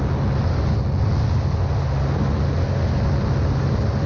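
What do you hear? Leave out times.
Yamaha motorcycle engine running at high, steady revs at speed near its top speed.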